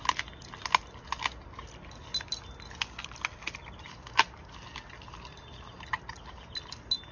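A Doberman chewing a raw squirrel's hind legs, with irregular sharp clicks and crunches, and its metal chain prong collar and tag jingling as it works its jaws. The loudest clicks come near the end.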